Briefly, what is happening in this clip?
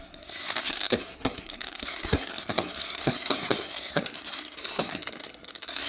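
A consumer firework cake firing shot after shot: a rapid, uneven string of launch pops and crackling star bursts that runs without a break.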